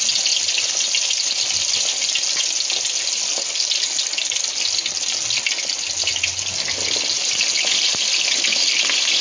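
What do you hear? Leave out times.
Masala-marinated fish pieces deep-frying in hot oil in a karahi: a loud, steady sizzle with fine crackling that starts suddenly as the first piece goes in.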